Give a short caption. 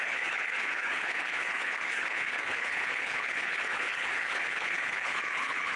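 Audience applauding steadily for the performers' bows, with voices calling out over the clapping at times.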